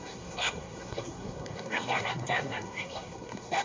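A dog barking in short, sharp barks: one early, a quick run of several about two seconds in, and another near the end.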